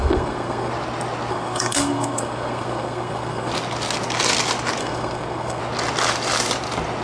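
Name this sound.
chopsticks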